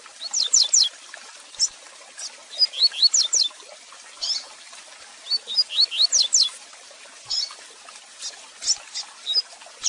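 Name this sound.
seedeater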